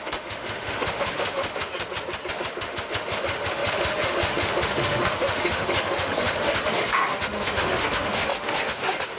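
Lanz Bulldog tractor's single-cylinder two-stroke engine running, each firing stroke a sharp beat in a rapid, even rhythm.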